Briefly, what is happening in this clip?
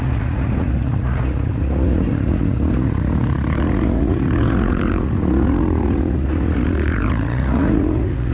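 Motocross dirt bike engine racing on the track, revving up and falling back again and again through throttle and gear changes. Heavy wind rumble on the microphone runs under it.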